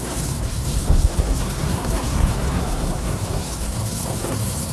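Water from a hose spraying into a car's wheel well, splashing steadily onto the arch liner, brake disc and wet floor as the soap is rinsed off.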